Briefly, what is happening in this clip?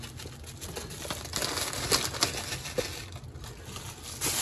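Food-preparation handling noise: a plastic bag rustling.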